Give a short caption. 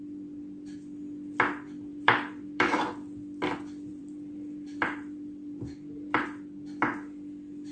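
Kitchen knife cutting boiled potato, avocado and tomato on a wooden cutting board: irregular taps of the blade against the board, with a steady low hum beneath.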